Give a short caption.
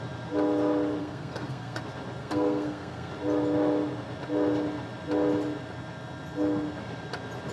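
Steam locomotive whistle sounding a chord of several tones at once.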